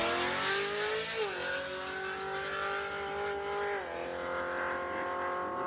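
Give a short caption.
The nitrous-fed 7.0-litre LS7 V8 of a C6 Corvette Z06 launching hard down a drag strip.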